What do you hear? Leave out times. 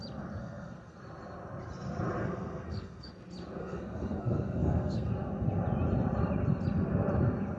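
Airbus A320neo jet with Pratt & Whitney geared turbofan engines passing overhead.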